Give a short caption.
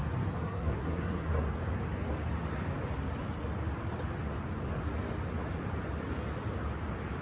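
Steady road traffic on a busy city street: a continuous low rumble of passing cars and engines.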